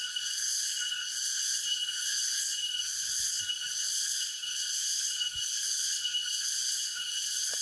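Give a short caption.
Steady chorus of insects.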